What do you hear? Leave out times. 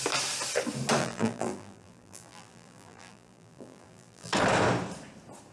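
Wooden door being pushed open.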